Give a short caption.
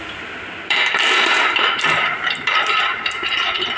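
Glass marbles and wooden balls rolling and clacking along a handmade wooden marble run, many small clicks as they hit the wood and each other.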